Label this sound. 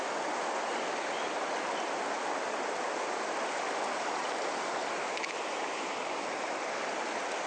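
river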